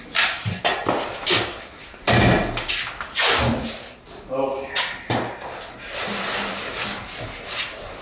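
A run of short knocks and clicks from hands-on work, the loudest a sharp knock a little over two seconds in, with a brief pitched sound about halfway through.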